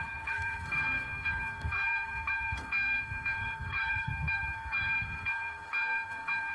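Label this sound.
crossing bell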